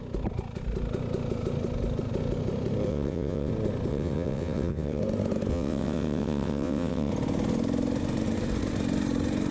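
KTM 300 two-stroke dirt bike engine under way on a trail, its pitch rising and falling with the throttle. The sound breaks off briefly about four and a half seconds in.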